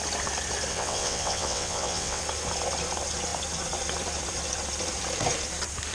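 Gasoline pouring steadily from a plastic gas can's spout into a mini bike's fuel tank.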